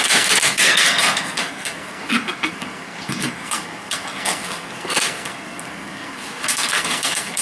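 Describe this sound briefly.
Eclectus parrot tearing and crumpling a glossy paper magazine with its beak.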